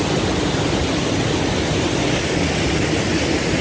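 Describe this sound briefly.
Steady rushing noise of a tall waterfall.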